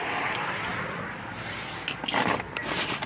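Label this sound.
rummaging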